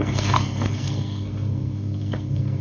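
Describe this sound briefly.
Close-up crunching and chewing of a white chalky block dipped in chocolate paste: many crisp bites and chews in quick irregular succession over a steady low hum.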